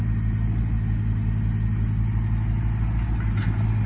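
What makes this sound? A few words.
excavator engine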